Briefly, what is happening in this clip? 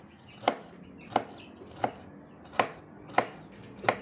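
Kitchen knife slicing bitter melon on a wooden cutting board.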